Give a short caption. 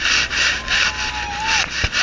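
A dog panting right at a body-mounted camera, with sniffing and a few sharp clicks and knocks from the mount.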